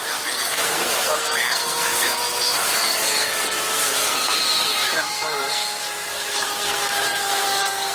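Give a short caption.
A Hobby King Sky Sword electric ducted-fan RC jet whines steadily in flight.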